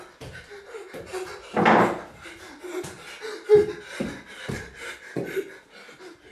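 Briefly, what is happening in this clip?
Bare feet thumping on a tiled floor as a man hops and leaps across a room.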